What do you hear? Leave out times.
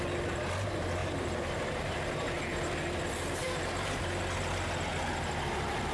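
Heavy diesel truck engine idling steadily.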